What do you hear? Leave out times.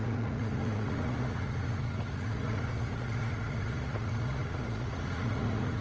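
John Deere 3140's six-cylinder diesel engine running at a steady cruising speed as the tractor drives along the road towing a trailer. It makes an even, unchanging drone.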